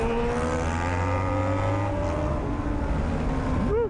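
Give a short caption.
Motorcycle engine accelerating.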